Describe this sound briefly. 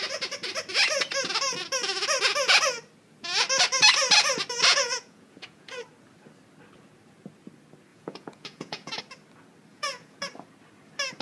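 A dog chewing squeaky plush toys.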